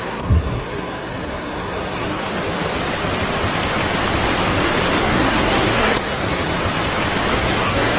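Woodland stream running, a steady watery rush that grows gradually louder, with a brief low thump about half a second in.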